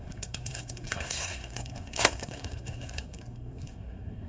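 Foil wrapper of a Panini Prizm Draft Picks football card pack being torn open by hand: crinkling of the foil, with one sharp rip a little after two seconds in.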